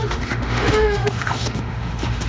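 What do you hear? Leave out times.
Water splashing and trickling in an inflatable kiddie pool.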